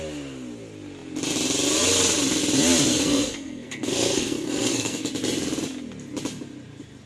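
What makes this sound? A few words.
motorcycle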